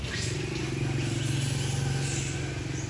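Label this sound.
vehicle engine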